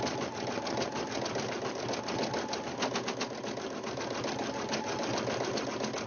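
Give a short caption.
Brother NV2600 computerized embroidery machine stitching at speed while filling in a black section of a design: a steady, rapid clatter of needle strokes.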